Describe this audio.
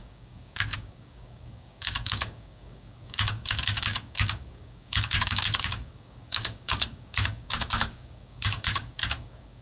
Mechanical Keyboard Typing Cherry Blue Switches
This is pressing keys on my HyperX FPS keyboard with cherry blue mechanical switches. Recorded with a lapel microphone and a phone.